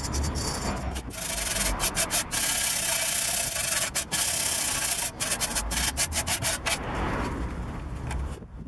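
Wire brush scrubbing rust off a rear wheel hub, steel bristles scratching on rusty metal in rapid back-and-forth strokes, easing off about seven seconds in.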